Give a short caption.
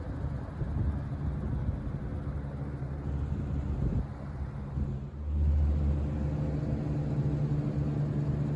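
Lasko 3733 box fan running after ten years of near-daily use: a steady motor hum with the rush of its airflow, which buffets the microphone in a deep rumble that comes and goes.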